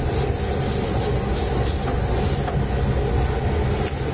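Large commercial gas burner running at full flame under a big pot of boiling water: a loud, steady low rumble, while raw rice is poured into the water.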